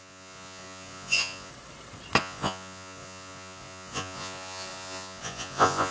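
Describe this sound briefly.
Beaten eggs sizzling as they go into a hot stainless-steel pan of cooked chicken sausage.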